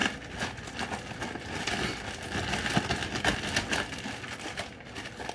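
Zipper plastic storage bag crinkling and rustling as it is shaken by hand, with flour and a piece of stuffed chicken inside being coated.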